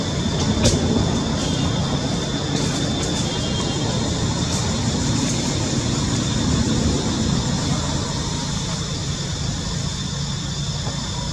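Steady outdoor background noise: a continuous high-pitched buzz over a low rumble, with a sharp click about half a second in and a few faint ticks after it.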